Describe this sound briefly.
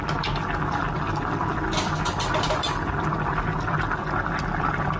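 Pork stew bubbling at a steady boil in an enamelled pot, over a low steady hum.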